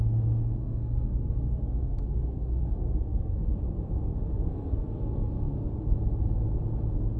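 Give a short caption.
Car engine, exhaust and road noise heard from an onboard camera while cruising.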